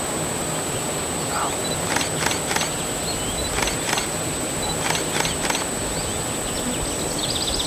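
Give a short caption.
Outdoor ambience of steady hiss under a constant high-pitched tone.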